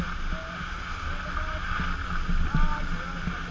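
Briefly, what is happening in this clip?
Skis sliding over snow, a steady hiss throughout, with wind rumbling on the microphone. Short, faint voice sounds come through now and then.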